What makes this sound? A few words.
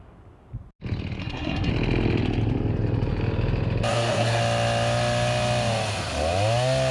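chainsaw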